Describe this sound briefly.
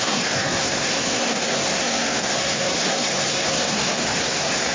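Plastic crate grinder (granulator) running under load, its electric-motor-driven rotor chopping injection-moulded Pepsi crates fed into the hopper into regrind: a loud, steady, dense grinding noise with a faint steady hum.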